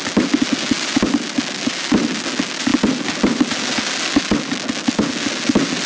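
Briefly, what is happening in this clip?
Fireworks firing.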